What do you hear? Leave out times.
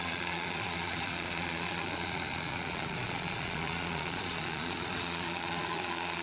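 Kubota farm tractor's diesel engine running steadily as it tills a flooded rice paddy with a rear rotary tiller. Its low drone shifts slightly in pitch now and then.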